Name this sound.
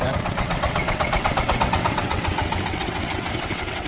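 diesel engine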